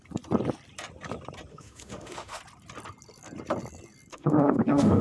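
Choppy sea water sloshing and slapping against a small boat's hull, with irregular knocks, and a much louder rush of noise for about a second near the end.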